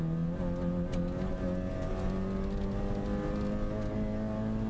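Rally car's engine, heard from inside the cockpit, pulling hard in one gear, its pitch climbing slowly and steadily as the car gathers speed.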